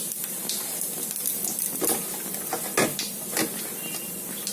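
Cumin seeds and dried red chilli sizzling in hot oil in a kadai: a steady hiss with fine crackling, and a few louder ticks around the middle.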